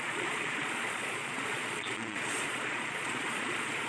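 Steady rush of flowing stream water, with one short sharp click about two seconds in.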